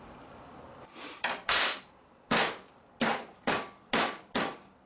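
A run of about eight sharp knocks on metal, roughly two a second, starting about one and a half seconds in, each with a short ringing tail.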